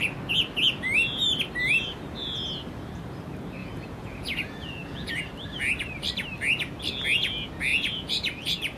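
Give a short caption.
Birds singing.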